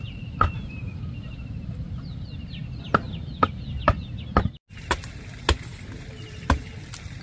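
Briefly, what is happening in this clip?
Bamboo being chopped with a machete on a wooden chopping block.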